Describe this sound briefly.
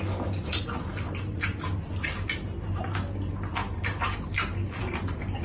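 Close-miked eating sounds: wet slurping of miswa noodle soup off plastic spoons and chewing, with many small irregular clicks and smacks over a low steady hum.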